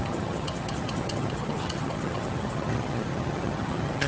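Paper quilling strip being rolled tightly onto a quilling pen: faint, irregular small paper ticks and crackles, with one sharper click about four seconds in.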